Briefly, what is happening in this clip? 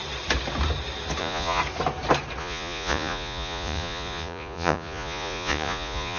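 Automatic rotary jar filling, foil-sealing and capping machine running: a steady machine hum under a stream of sharp clicks and knocks as the plastic jars are indexed and worked.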